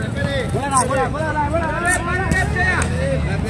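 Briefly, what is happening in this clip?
A volleyball rally.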